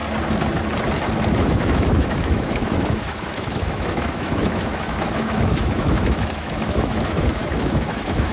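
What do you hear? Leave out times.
Steady rain-like hiss of water spray pattering onto the sea from a pole-and-line tuna boat's sprayers, over a low steady hum, with a few brief louder knocks.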